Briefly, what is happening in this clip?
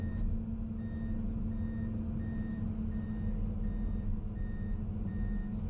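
Excavator's diesel engine running steadily, heard from inside the cab.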